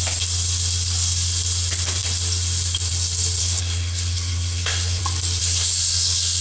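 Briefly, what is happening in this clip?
Strips of ginger frying in hot oil in a pot.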